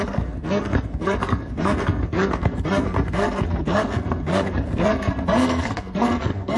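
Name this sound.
car exhaust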